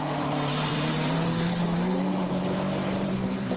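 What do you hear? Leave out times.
Two drift cars held at high revs as they slide through a corner on wet asphalt, with tyre noise throughout. One engine note stays steady while another rises and falls.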